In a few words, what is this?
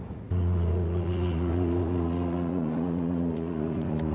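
vehicle engine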